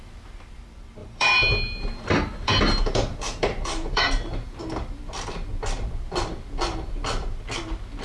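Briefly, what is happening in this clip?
A metal helmet hanger knocked against the trailer's wall panel while it is mounted.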